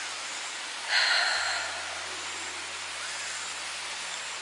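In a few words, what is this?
breathing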